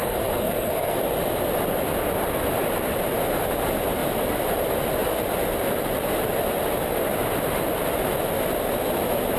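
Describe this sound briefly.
Wind rushing over the microphone of a camera mounted on a hang glider's wing in flight: a loud, steady, low-pitched rush of air without a break.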